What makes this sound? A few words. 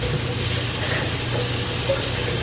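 water tap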